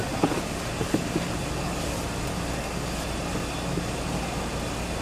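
Steady hum of a busy street-market stall, with a few light taps and knocks in the first second and a half.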